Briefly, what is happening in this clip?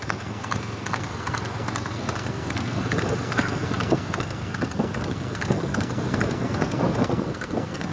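Ponies galloping on an asphalt road: a rapid, continuous clatter of hoofbeats from several animals, with voices over it.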